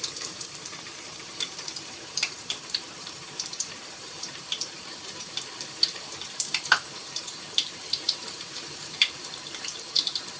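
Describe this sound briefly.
Hot oil in an electric deep fryer sizzling with a steady hiss and scattered crackling pops as balls of puff puff batter fry.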